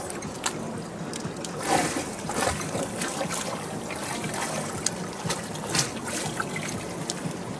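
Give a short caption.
Small waves lapping and slapping against a sailboat's hull, with irregular splashes.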